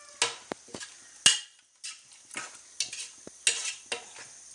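Wooden spatula stirring chicken pieces through thick masala in a non-stick pot: irregular scrapes and knocks against the pot, the loudest about one and a half seconds in, with a short lull just after it.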